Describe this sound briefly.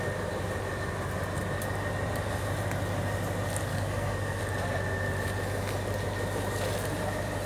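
Military tank's engine running steadily: a constant low drone with a thin steady whine above it.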